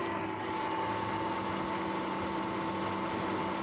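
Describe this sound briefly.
Sur-Ron X electric dirt bike's motor and drivetrain whining as it rides along, a two-note whine that creeps slowly up in pitch as it gathers speed.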